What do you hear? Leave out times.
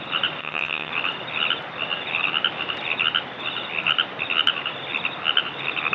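Baja California treefrogs calling over and over, short two-part 'ribbit' calls repeating rapidly and overlapping. This is the call that became Hollywood's stock frog sound.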